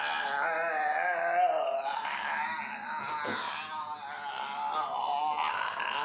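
A man's loud wordless vocalizing: long, drawn-out pitched tones that waver up and down, with a brief dip a little after one and a half seconds in.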